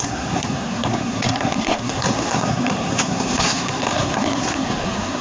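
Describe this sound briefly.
Footsteps on concrete and handling noise from a hand-held camcorder: irregular light ticks and scuffs over a faint steady low hum.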